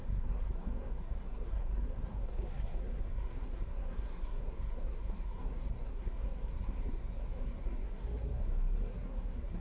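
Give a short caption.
Steady low rumble of a Ford EcoSport's engine and road noise, heard from inside the cabin while driving downhill.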